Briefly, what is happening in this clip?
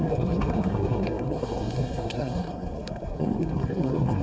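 Underwater water noise through a camera's housing.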